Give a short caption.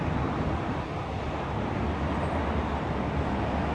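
Steady hum of distant city traffic, an even wash of noise with no separate events.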